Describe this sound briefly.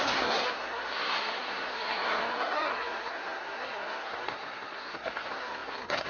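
Steady wind and road rush on a bike-mounted camera riding in traffic.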